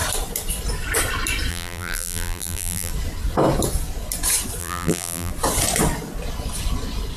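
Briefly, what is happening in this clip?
Computer keyboard clicking and clattering irregularly as it is typed on.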